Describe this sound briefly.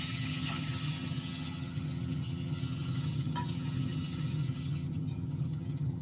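Egg-and-breadcrumb-coated chicken pieces sizzling as they fry in a pan, with a few light taps of a utensil against the pan, over a steady low hum.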